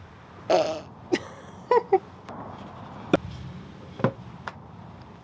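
A few scattered, separate light knocks and clacks spread over several seconds, like plywood and tools being handled on a work surface.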